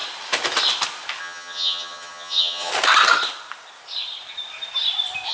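A hen flapping its wings hard while held by its legs, in two bursts of rapid wingbeats: a short one about half a second in and a louder, longer one about three seconds in. Short high bird chirps repeat in the background.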